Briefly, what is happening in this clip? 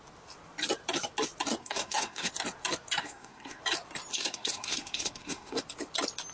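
Knife blade scraping the scales off a black sea bass.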